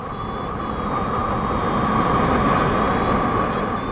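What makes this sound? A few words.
wind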